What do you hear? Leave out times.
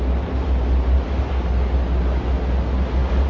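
Steady ride noise aboard a moving tour boat: a heavy, uneven low rumble under a continuous rushing wash of water and wind.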